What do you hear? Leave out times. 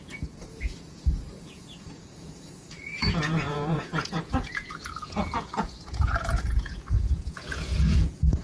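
Homemade cherry juice poured from a glass jar of preserved cherries into a small drinking glass, gurgling in stretches, with a few sharp clinks of glass on glass.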